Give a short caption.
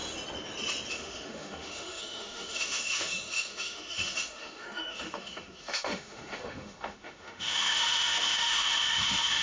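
Narrow-gauge railway carriages rolling past close by, with rail clicks and a high steady squeal.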